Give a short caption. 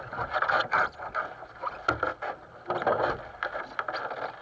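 Water rushing and splashing along the hull of a small sailboat moving under sail, heard from the deck.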